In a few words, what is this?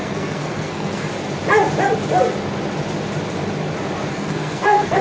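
dog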